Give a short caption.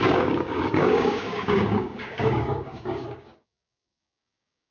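Lion roaring.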